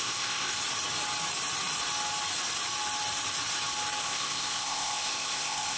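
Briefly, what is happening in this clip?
Stationary band saw running and ripping coconut palm timber, a steady hissing saw noise over a constant whine.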